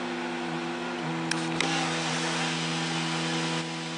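Steady mechanical hum made of several fixed tones, heard inside a stopped vehicle's cab; its tones step down slightly a little over a second in. Two short sharp clicks come a third of a second apart in the middle.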